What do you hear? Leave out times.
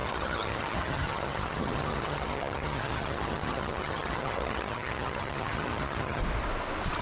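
Steady rush of river water running over rocky riffles, with a few brief low buffets of wind on the microphone.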